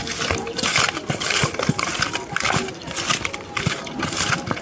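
Hand mixing small raw tengra fish with spices in a steel bowl: faint, irregular wet squishing and clicking as the fish are squeezed and turned.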